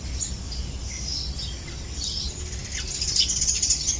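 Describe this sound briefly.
Wild birds chirping and calling in the background: many short, high calls repeating throughout.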